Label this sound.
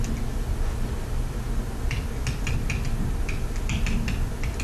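stylus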